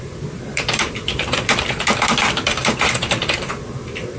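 Typing a short message: a quick, irregular run of light key taps starting about a second in and thinning out near the end.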